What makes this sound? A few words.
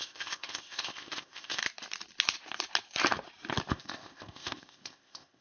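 booster pack wrapper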